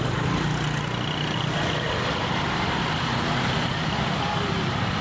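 Steady motor-vehicle engine noise, an even low hum under a broad hiss with no breaks.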